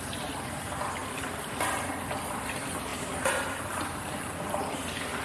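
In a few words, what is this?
running water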